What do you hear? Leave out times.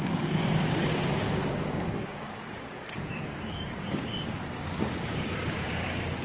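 A car driving past close by.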